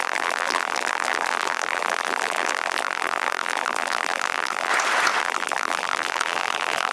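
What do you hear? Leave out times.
Large audience applauding, a dense and steady clapping that does not let up.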